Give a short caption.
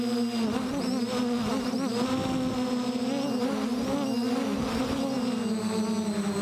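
Quadcopter's brushless motors and propellers buzzing, heard close up from a camera on the frame.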